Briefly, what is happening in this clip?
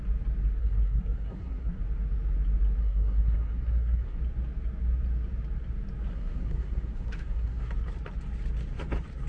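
A steady low rumble with a faint steady hum underneath soldering work on a charger's circuit board. A few light clicks and taps from tools being handled come through.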